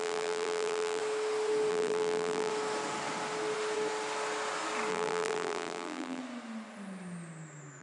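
Bosch GAS 15 wet/dry vacuum running with a steady whine, then switched off about five and a half seconds in, its motor winding down in a falling whine that fades by the end.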